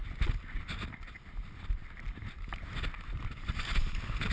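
Mountain bike riding down a dirt trail strewn with dead leaves: tyres rolling over dirt and leaves, and the bike rattling and knocking over bumps, loudest near the end.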